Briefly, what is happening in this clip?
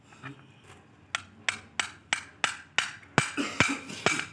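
Metal hand tool being worked on an engine part: a few scattered clicks.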